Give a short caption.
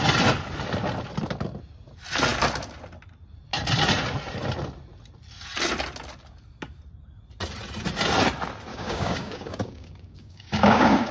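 Steel shovel digging into a pile of river rock in a pickup bed, the rocks rattling and scraping.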